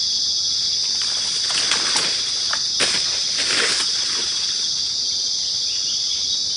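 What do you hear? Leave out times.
Insects droning steadily at a high pitch.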